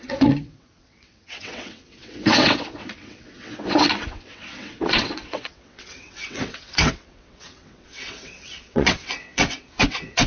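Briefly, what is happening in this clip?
Hand-tool work.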